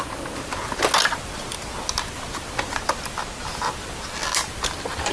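Scattered light plastic clicks and scratches of hands fiddling with a battery-powered toy robot that is not working properly, a few louder clicks among them.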